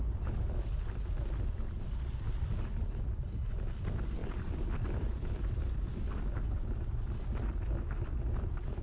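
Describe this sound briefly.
Steady low rumble with wind noise buffeting the microphone.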